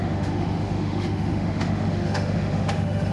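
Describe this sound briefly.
Heavy diesel engine idling steadily, a low even hum.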